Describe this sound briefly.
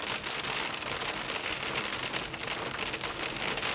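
Hail and heavy rain pelting a car's roof and windshield, heard from inside the car: a dense, steady clatter with many sharper individual hits.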